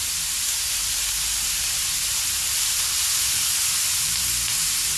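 Butter melting and sizzling in a hot frying pan with sautéed onion and garlic, a steady soft hiss.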